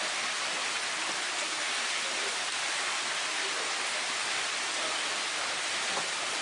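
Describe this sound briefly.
Steady rush of running water, even and unbroken.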